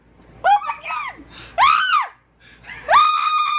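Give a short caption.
A girl screaming in fright: two short high arching screams.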